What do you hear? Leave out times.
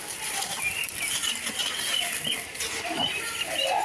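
A dry sand-and-cement slab crumbling and crunching between the hands, with gritty crackles and dry grains trickling down. Faint animal calls sound in the background.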